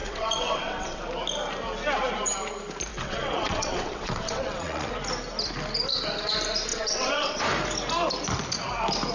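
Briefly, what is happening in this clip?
A basketball bouncing on a hardwood gym floor during play, as repeated sharp knocks, over players' voices and chatter in a large echoing gym.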